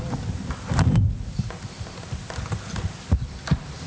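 Irregular low thumps and a few sharp knocks of equipment being handled at a lectern, picked up through the lectern's microphone.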